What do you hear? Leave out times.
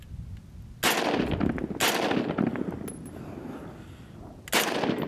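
Three gunshots, each trailing off in a long echo.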